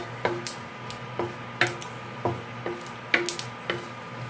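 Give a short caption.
Wooden spatula stirring chopped garlic in a non-stick wok.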